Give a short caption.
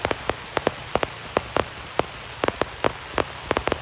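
Consumer fireworks going off. Clusters of sharp bangs come with a hissing rush between them.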